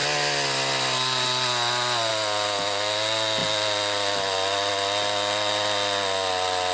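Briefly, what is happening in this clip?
Chainsaw cutting through a fallen tree trunk.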